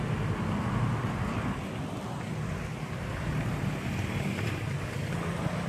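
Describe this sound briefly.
Motorcycle engine running steadily under way, with wind noise on the microphone over a low rumble.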